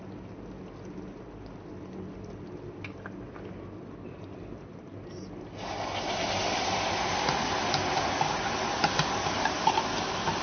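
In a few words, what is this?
frying food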